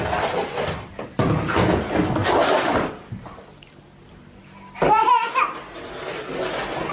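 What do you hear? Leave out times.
A plastic baby bathtub scraping in several long drags across a hard tiled floor.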